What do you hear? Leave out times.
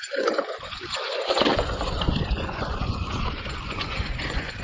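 Hardtail e-mountain bike rolling down a rough dirt and stony trail: steady tyre and rattle noise from the bike over the bumpy ground.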